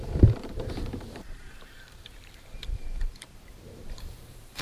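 Handling noise in a plastic kayak: a low thud about half a second in, scattered light clicks and knocks, and a sharp click near the end.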